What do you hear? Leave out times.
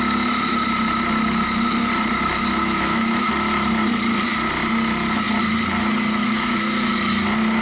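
Milwaukee 12-volt compact reciprocating saw with a wood-cutting blade running steadily with a constant whine as it cuts an access opening through a wooden cabinet panel.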